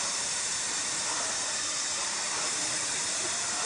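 Indoor rowing machine in use: a steady whooshing hiss of its spinning flywheel, with a few faint short squeaks or whirs from the machine.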